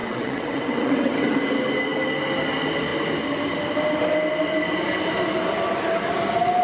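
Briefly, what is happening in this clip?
Class 375 Electrostar electric multiple unit pulling away from the platform and accelerating past. A whine climbs steadily in pitch over the rumble of the wheels on the rails.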